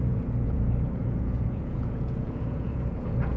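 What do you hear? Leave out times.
Steady low hum and rumble of a fishing party boat's engine running while the boat drifts, with a few faint ticks over it.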